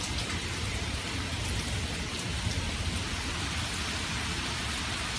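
Rain falling steadily during a thunderstorm, with scattered drops ticking and a steady low rumble underneath.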